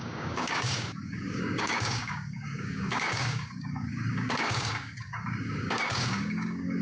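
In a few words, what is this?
pile driver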